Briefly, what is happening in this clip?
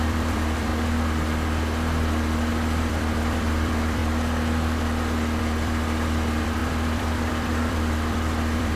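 Pontoon boat's outboard motor running steadily at medium speed, heard close to the motor: a deep, even drone with a steady hum above it and a wash of water and wind noise.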